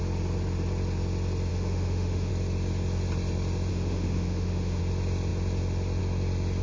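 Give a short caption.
Swaraj tractor engine running steadily under load, driving a threshing machine that is being fed with green gram (moong) plants.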